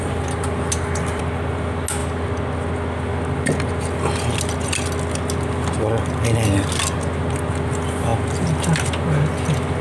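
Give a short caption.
Scattered clicks and metallic clinks of hands working wiring-harness connectors and tools on an engine.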